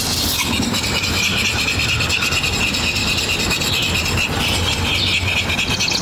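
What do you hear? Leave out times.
Birds chirping and a high trilling call outdoors.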